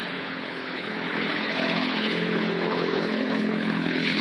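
Road traffic: a passing motor vehicle's engine running steadily close by, growing slightly louder.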